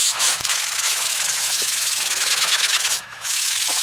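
Porphyry paving slabs being cleaned with cement-haze remover: a steady, rough hissing that breaks off briefly about three seconds in.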